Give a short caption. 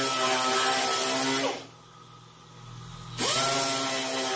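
Pneumatic sander sanding body filler on a steel door panel.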